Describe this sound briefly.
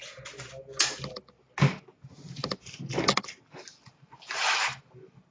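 Upper Deck hockey card packs being torn open and the cards shuffled and handled.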